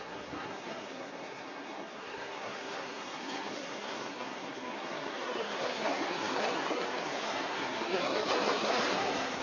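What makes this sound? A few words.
ocean surf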